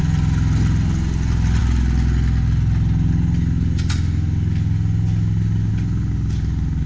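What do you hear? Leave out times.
Loud, steady engine drone with a low hum.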